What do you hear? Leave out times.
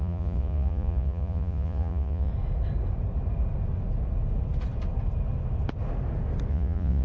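Cabin noise of a KTX high-speed train running at speed.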